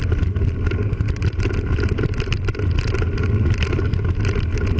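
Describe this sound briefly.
Steady wind rumble on a helmet or handlebar camera microphone while riding a mountain bike over rough dirt, with tyre noise and a constant patter of small clicks and rattles from the bike.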